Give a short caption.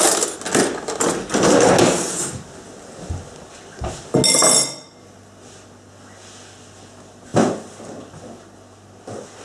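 Kitchen handling noises.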